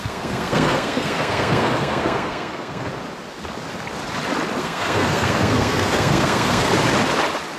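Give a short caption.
Sea waves washing onto a sand beach.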